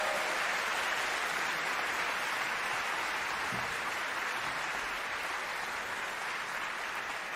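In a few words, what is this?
audience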